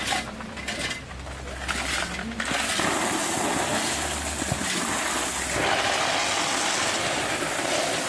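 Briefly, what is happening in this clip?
Gravel poured from plastic buckets into a plastic-lined filter trench.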